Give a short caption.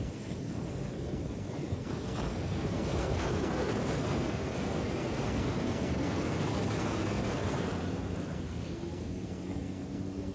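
Surf breaking and washing through shallow water, swelling in two louder surges, with wind buffeting the microphone.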